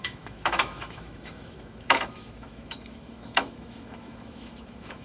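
Irregular knocks and clanks of feet and hands on the rungs of an aluminium ladder as a person climbs it, about five sharp strikes, the loudest about two seconds in.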